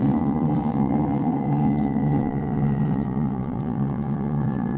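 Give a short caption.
A 1/10 scale RC tank's sound unit playing a loud, steady simulated tank engine, with a thin high whine over it that drifts slowly up and down in pitch.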